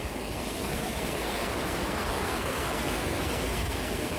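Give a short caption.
Small waves breaking and washing onto a beach, with wind on the microphone.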